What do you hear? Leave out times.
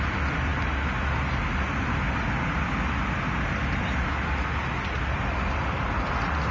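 Airbus A321 passenger cabin noise: a steady rush of air over a low rumble, unchanging throughout.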